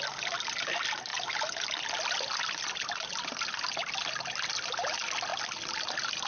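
Water trickling steadily into a goldfish pond, a continuous patter of many small splashes on the surface.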